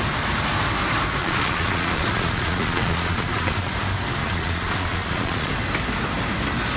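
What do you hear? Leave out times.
Steel wheels of a freight train's double-stack container well cars rolling past on the rails, a steady unbroken running noise.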